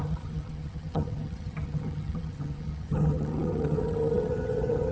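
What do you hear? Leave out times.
Light knocks on the kayak hull.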